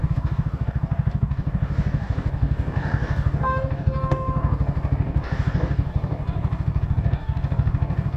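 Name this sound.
motorcycle engine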